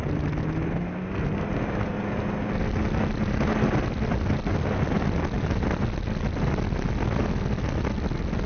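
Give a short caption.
Polaris Rush 600 snowmobile's two-stroke twin engine running under way.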